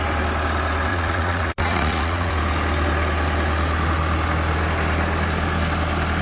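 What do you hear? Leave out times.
Case 860 tractor's engine idling steadily, with two very brief dropouts.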